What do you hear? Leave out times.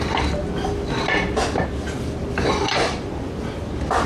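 Steel clanks and clinks as heavy steel plates and a crankshaft flywheel half are set and shifted on a press bed.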